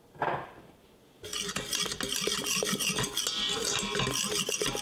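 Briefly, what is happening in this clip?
Kitchen handling sounds.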